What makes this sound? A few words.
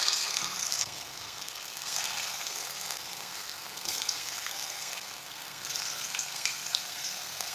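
frying oil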